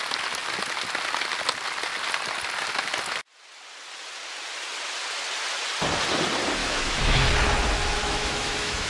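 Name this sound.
rainstorm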